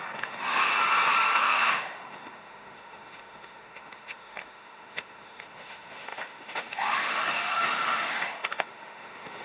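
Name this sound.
heat gun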